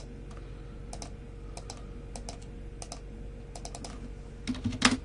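Computer keyboard typing in scattered taps and clacks, with a louder flurry of key strikes and a thump near the end, over a faint steady electrical hum.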